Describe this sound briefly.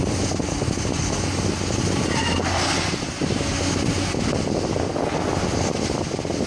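Diesel engines of tracked hydraulic excavators running with a steady low drone, over a dense clatter of rubble and metal as a building is torn down.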